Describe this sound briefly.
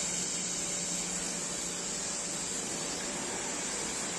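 Gas cutting torch hissing steadily as it cuts through the steel of a shipping container, over the steady noise of the smelter yard.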